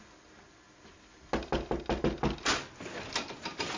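Knocking on a door: after a quiet start, a quick run of about eight sharp raps at roughly six a second, followed by a few fainter knocks or clicks.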